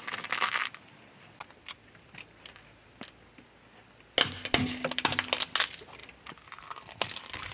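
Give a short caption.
A car tyre rolls over and crushes objects on asphalt, with several bouts of loud cracking, snapping and crunching. Among them, a bundle of dry spaghetti snaps under the tyre and eggs crack.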